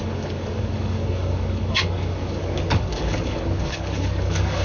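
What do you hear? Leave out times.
Charter boat's engine idling with a steady low hum, with a few sharp knocks and clicks over it.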